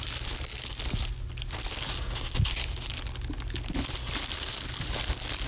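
Plastic fish-shipping bag crinkling and rustling as it is handled, with many small crackles, over a steady low hum.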